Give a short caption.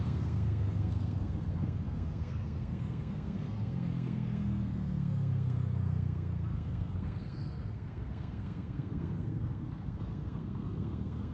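Road traffic: car and bus engines running steadily.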